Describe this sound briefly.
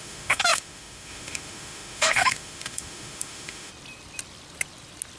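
Thin laser-cut MDF puzzle pieces clicking and scraping as they are pressed and slid into the slots of a miniature kitchen model: scattered light clicks.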